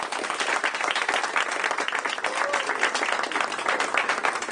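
Audience applauding: many hands clapping in a dense patter that thins out at the very end.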